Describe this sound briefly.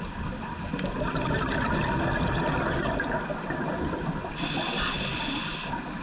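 Scuba diver breathing through a regulator underwater.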